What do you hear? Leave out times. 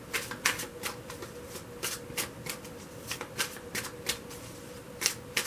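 A deck of tarot cards shuffled by hand: a run of quick, irregular card clicks.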